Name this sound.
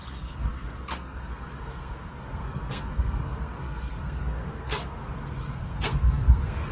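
kissing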